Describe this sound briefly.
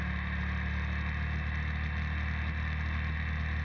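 Motorcycle engine running steadily at cruising speed.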